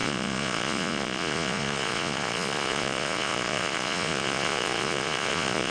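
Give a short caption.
Pickup truck engines idling close by: a steady running sound with a low hum.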